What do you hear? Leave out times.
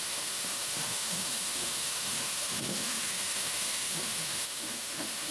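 Chicken and potato pieces sizzling with a steady hiss in a wok as the soy-sauce coating cooks down until dry, with the scrape of a spatula stirring them.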